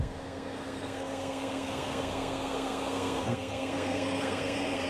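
Steady mechanical drone of boat machinery running, with a constant hum, from the 69-foot yacht lying at the dock. A low thump comes right at the start.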